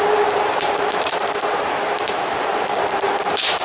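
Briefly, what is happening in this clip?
Wood campfire crackling, with sharp pops from the burning sticks scattered irregularly throughout, a few much louder than the rest.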